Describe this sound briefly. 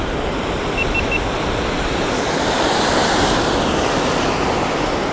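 Steady rush of river water pouring over a concrete low-head dam, with some wind on the microphone.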